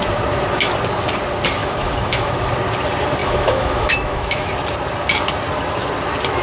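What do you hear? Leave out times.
Two long metal spatulas tossing stir-fried vegetables and pork skin in a large metal wok: a steady sizzle with irregular sharp clinks of the spatulas striking the pan.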